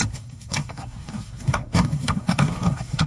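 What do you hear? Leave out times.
Irregular metallic clinks, clicks and rattles as hand tools and gloved fingers work on the clutch pedal's metal pivot pin, spring clip and bracket under a car's dashboard.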